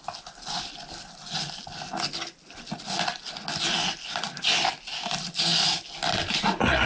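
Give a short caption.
A kitchen knife scraping and sawing along a flathead fillet on a plastic cutting board as it is cut away from the skin.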